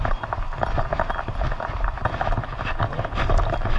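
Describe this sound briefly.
Quick, rhythmic footfalls of a trotting dog and a person's boots, first on a wooden footbridge covered with wire mesh.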